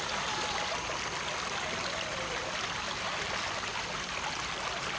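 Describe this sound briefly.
Shallow river water flowing and rippling steadily over rocks.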